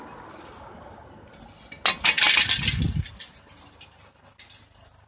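Loose metal parts and tools clinking and clanking: a burst of clattering about two seconds in, then a few light clicks.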